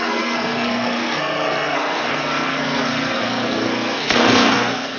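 Pneumatic air hammer of a door skin hemming tool running in a steady rapid buzz as it folds a car door skin lip over. It surges louder about four seconds in, then dies away.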